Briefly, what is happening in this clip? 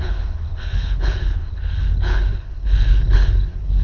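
A deep rumbling drone that slowly swells.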